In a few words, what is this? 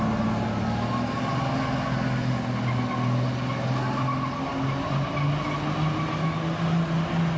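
truck engine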